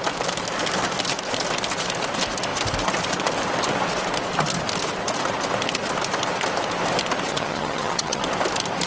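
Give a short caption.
Heavy rain mixed with small hail pelting a car's windshield and roof, heard from inside the car: a dense, steady hiss full of many sharp little ticks from hailstones striking the glass.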